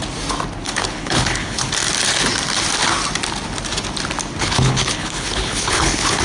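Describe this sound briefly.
Tissue paper crinkling and rustling as hands dig through and unwrap the packing paper inside a cardboard shoebox, with a few sharp knocks in between.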